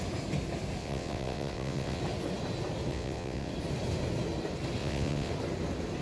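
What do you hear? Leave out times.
Freight train of tank cars and covered hoppers rolling past close by. The wheels clack over the rail joints in a steady, repeating rhythm over a continuous rumble.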